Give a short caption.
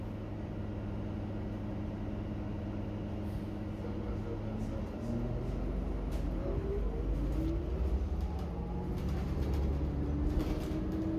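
New Flyer DE60LF diesel-electric hybrid articulated bus, heard from inside the cabin, pulling away.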